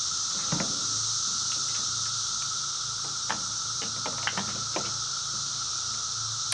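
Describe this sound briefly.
Scattered light clicks and knocks as a plastic water tank on a Wood-Mizer band sawmill is set onto its mount and its fittings adjusted, over a steady high hiss.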